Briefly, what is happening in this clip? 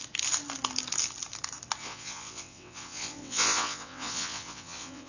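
Foil wrapper of an Upper Deck Artifacts hockey card pack being torn open and crinkled by hand.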